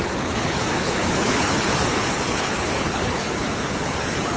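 Steady rush of surf breaking and washing over the shallow beach, mixed with wind on the microphone.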